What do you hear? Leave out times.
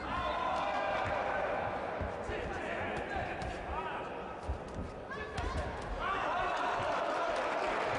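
Boxing arena crowd shouting and cheering, swelling and dropping in waves, with repeated dull thuds from the action in the ring.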